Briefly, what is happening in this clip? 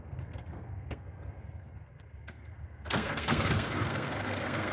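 A New Holland 4010 tractor's diesel engine starting: a low rumble builds.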